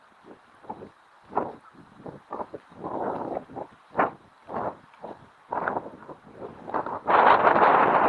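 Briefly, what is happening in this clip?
Wind buffeting the microphone in irregular gusts, each a brief rush of noise with quiet between.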